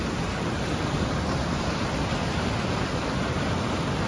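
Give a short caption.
River water pouring over the Manavgat waterfall and churning through white-water rapids: a loud, steady rushing noise with no breaks.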